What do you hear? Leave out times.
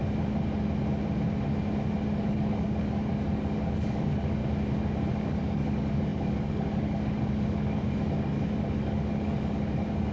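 Cabin sound of a NABI 40-ft transit bus with a Cummins ISL9 diesel engine and ZF Ecolife six-speed automatic, heard from on board: the drivetrain runs at a steady speed, a constant low hum at one pitch over a rumble, without rising or falling.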